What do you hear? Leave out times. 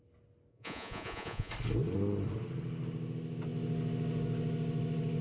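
Nissan 350Z's V6 on its stock exhaust and stock midpipe, heard at the tailpipe.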